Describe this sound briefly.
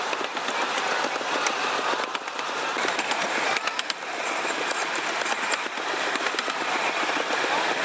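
A 7½-inch gauge ride-on miniature train running along its track, heard from aboard the passenger cars: the steady running noise of the train's wheels on the rails.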